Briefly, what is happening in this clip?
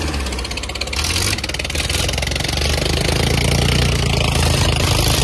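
Tractor diesel engines running hard under heavy load in a tractor tug-of-war, chained against each other. The revs rise and fall.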